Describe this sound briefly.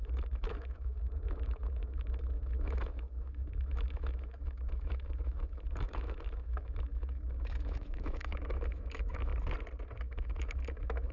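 Wind rumbling over an action camera's microphone while a mountain bike rides fast over a dirt singletrack, with frequent rattles, knocks and chain slap as the bike bounces over roots and bumps.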